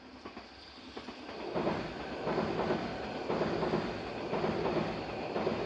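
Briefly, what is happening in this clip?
An Odakyu electric commuter train runs past. It builds up.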